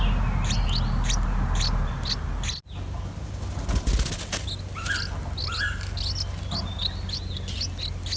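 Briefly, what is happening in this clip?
Rapid, high-pitched cheeping of yellow-vented bulbul nestlings begging at the nest, the short chirps running on without a break.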